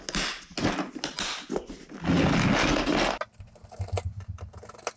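A plastic parts organizer being handled: a run of sharp plastic clicks, then a louder rattling clatter of the metal and plastic fittings inside it, followed by softer scattered clicks.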